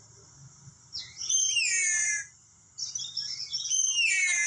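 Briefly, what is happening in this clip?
Black-capped lory calling.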